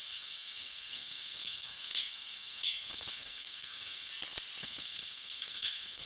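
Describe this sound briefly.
A steady high hiss with scattered sharp metallic clicks and knocks from a hydraulic floor jack being worked under a steel shipping container.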